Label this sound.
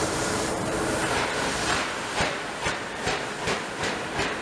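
steam locomotive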